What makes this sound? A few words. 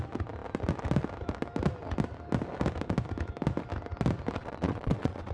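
fireworks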